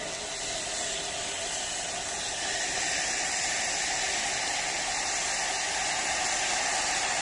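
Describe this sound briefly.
Liquid nitrogen being poured into a glass bowl over a stepper motor and boiling off with a steady hiss.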